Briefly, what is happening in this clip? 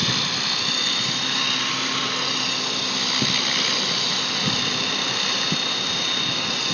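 Small drone flying, its motors and propellers making a steady high whine.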